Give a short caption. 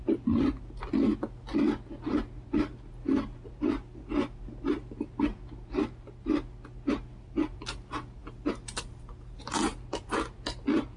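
Crunchy chewing of snacks: an Oreo cookie bitten and chewed.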